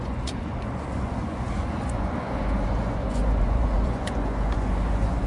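Low, steady rumble of vehicle noise, swelling louder from about two and a half seconds in, with a few faint sharp clicks.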